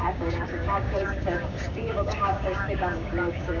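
A woman's voice over stadium loudspeakers, reverberant and not clearly worded, over a steady low rumble.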